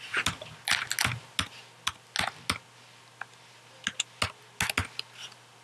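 Typing on a computer keyboard: a run of irregular key clicks, with a pause of about a second midway.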